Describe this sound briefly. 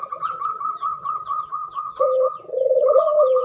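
Collared dove (puter) cooing: a few scattered coos.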